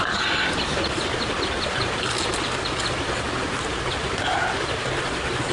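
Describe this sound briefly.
Steady rush of a shallow, rocky stream.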